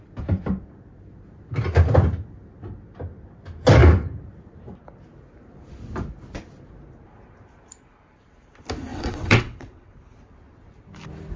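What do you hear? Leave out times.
Household handling sounds: a series of short knocks and clunks from plastic containers and the lid of a top-loading washing machine, with two longer rustling, scraping stretches.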